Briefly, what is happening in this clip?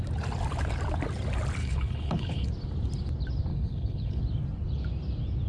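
Kayak being paddled on calm water: paddle blades dipping and water dripping off them, over a steady low rumble.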